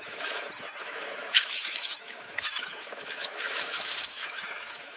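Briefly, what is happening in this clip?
Dolphins whistling and squeaking.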